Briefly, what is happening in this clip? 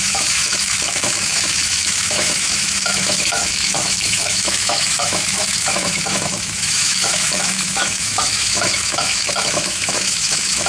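Chopped chillies, shallots and garlic sizzling in oil in a metal wok, with a steady hiss. A slotted metal spatula scrapes and clinks against the pan in many short strokes as the food is stir-fried.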